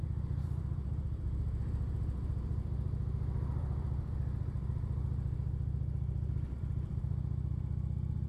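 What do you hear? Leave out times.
Cruiser motorcycle engine running steadily at low town speed, heard from the rider's seat as an even, low rumble.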